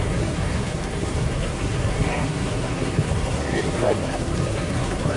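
A steady low mechanical hum, like an idling engine, with a faint steady tone in it and faint scattered voices from a crowd.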